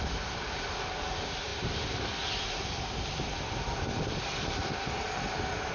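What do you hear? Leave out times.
Ilyushin Il-76 freighter's four D-30KP turbofan engines running at taxi power: several steady whining tones over a low rumble.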